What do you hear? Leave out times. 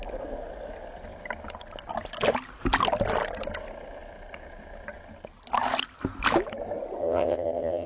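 Water gurgling and sloshing around an underwater camera, over a steady hum.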